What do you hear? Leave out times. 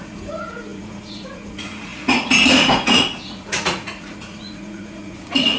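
A week-old pigeon chick being syringe-fed in its twig-lined plastic tub: about four bursts of rustling and clattering as it flaps its wings against the twigs and tub, over a steady low hum.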